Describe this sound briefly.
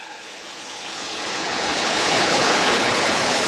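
EF210 electric freight locomotive hauling a container train: its running noise fades.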